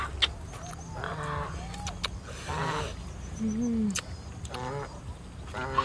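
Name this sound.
goose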